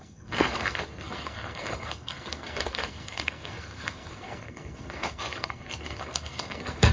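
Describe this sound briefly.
Scissors cutting through a plastic courier mailer bag, the thin plastic crinkling with each cut.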